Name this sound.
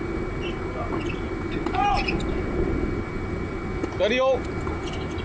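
voices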